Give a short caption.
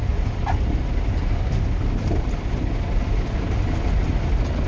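Steady engine and wind noise inside the cockpit of a Piper J-3 Cub during its landing, without marked changes in level.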